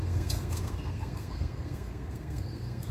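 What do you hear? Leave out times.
Parakeets at a wire cage.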